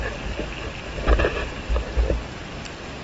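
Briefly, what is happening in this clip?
Underwater ambience picked up through a camera housing on a reef: a steady hiss.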